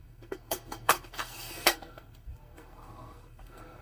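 A few light clicks and knocks, about five in the first two seconds, from handling an AR-15 lower receiver and a polymer A2 stock while readying the stock to slide onto the buffer tube.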